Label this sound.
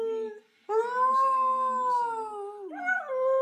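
dog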